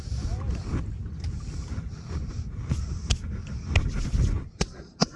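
Wind rumbling on the microphone, with about six sharp clicks and taps scattered through it.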